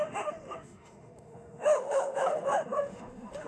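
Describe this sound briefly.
A group of street dogs barking and yipping over one another in a near-continuous chorus, with a few short breaks.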